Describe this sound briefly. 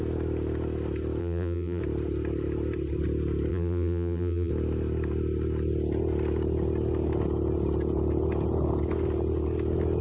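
Honda TRX250EX quad's single-cylinder four-stroke engine running at a steady cruise.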